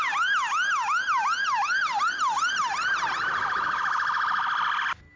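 Fire engine siren sounding a yelp: quick rising-and-falling sweeps, about three a second. About three and a half seconds in it changes to a much faster pulsing warble, then cuts off suddenly about five seconds in.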